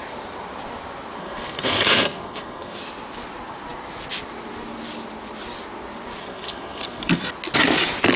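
Handling noise: a brief rubbing scrape about one and a half seconds in, then near the end a sharp click followed by two short scrapes and a knock, over a low steady background hiss.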